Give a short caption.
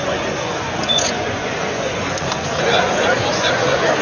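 Babble of many visitors' voices in a crowded indoor hall.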